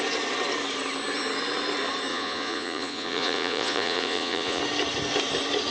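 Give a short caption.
Hidromek H4 500 Metalhobi RC excavator's hydraulic pump and motor whining steadily while it digs gravel in a shallow stream, the pitch shifting slightly as the arm moves.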